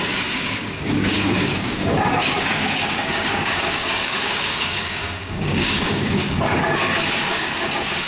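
Chain link fence making machine running: a steady motor drone under a bright metallic rattle and hiss, with a brief lull about every four and a half seconds as the machine cycles.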